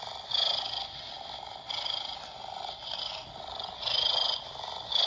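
Recorded cat distress sounds played from the small speaker of an 'emergency cat' toy, in short repeated bursts about once a second.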